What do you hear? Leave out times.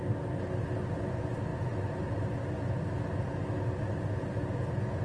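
Kitchen range hood fan running steadily over the stove: an even hum with a whir.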